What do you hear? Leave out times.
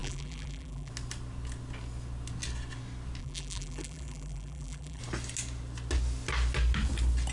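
Light clicks and taps of hands handling the plastic PinePhone keyboard case as a cardstock shim is slid in under its pogo-pin contacts.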